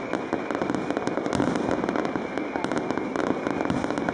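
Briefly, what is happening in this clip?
Fireworks display.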